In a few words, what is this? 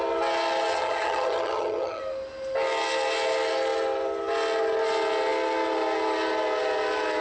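train horn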